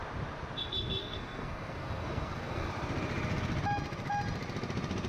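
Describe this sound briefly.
Wind rushing over a bicycle-mounted action camera's microphone.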